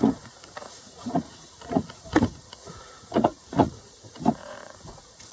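Manual gear lever of a Volkswagen being worked through the gate, giving a series of short, faint clunks and knocks. The shift is super clunky because of broken gear shift parts that a repair kit is meant to replace.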